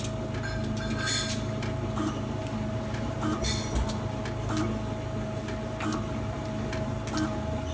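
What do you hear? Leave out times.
AP100 automatic labeling machine with an L261 feeder running: a steady motor hum and whir.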